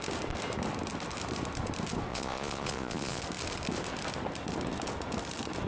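New Year's Eve firecrackers and fireworks going off all around in a dense, continuous crackle, with many rapid pops overlapping and no pause.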